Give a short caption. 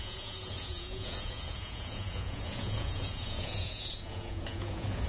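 Lathe running with a steady motor hum while a hand-held tool cuts a spinning brass diya part, making a hissing scrape.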